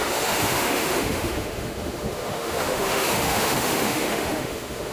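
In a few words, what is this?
water waves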